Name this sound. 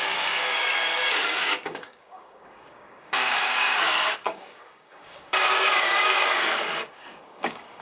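cordless drill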